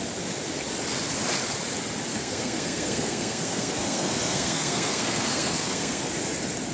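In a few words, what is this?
ocean waves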